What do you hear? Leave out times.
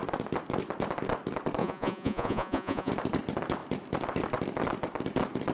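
Fireworks heard close to the launch tubes.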